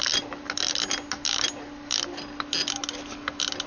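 Handwheel of a homemade manual pulse generator being turned, its detent (a limit-switch arm riding on the notched index wheel) clicking in quick, irregular runs of clicks.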